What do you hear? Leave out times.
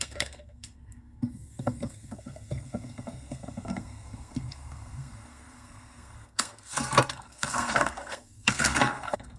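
Carbonated water poured from a plastic bottle into a glass over strawberry drink powder, foaming and fizzing with a steady hiss.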